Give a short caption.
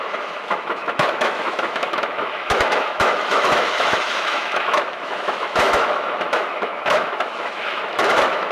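Fireworks going off in quick, unbroken succession: dense popping, banging and crackling from many shells at once.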